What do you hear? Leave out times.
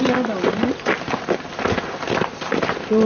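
Footsteps of people walking down a forest trail.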